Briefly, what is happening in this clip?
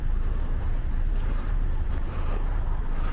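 A Toyota C-HR driving along the road toward the microphone with its bonnet up, under a heavy, steady low rumble of road and wind noise, with a few faint clicks.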